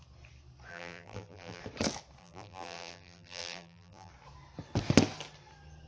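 Cardboard packaging box being handled close to the microphone: a few soft rustles, a sharp knock about one and a half seconds in and a louder knock about four and a half seconds in.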